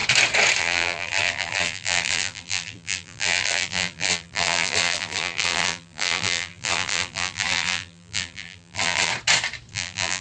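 Hands rummaging through a pile of loose Lego pieces, small plastic parts clattering and scraping together in quick, continuous bursts with a few brief pauses, while searching for a small piece.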